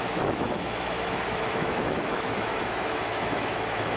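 Open-air tram running along a road: steady engine and tyre noise with a low constant hum.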